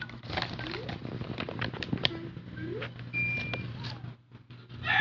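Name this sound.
rooster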